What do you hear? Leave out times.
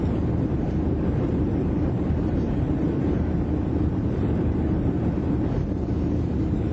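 Steady cabin noise inside a Boeing 737-700 climbing out after takeoff: the CFM56-7B turbofan engines and the airflow make an even low rumble with a steady hum, unchanging throughout.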